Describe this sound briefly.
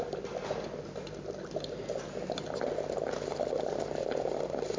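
Breath blown through a glass tube into limewater in a test tube, making faint, continuous fine bubbling. The exhaled carbon dioxide is being bubbled through the limewater to test for it.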